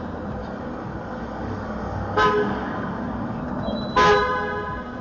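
Security van's horn honking twice, a short toot and then a longer blast about two seconds later: a warning to a taxi that pulled out into its path and nearly hit it. Heard from inside a car.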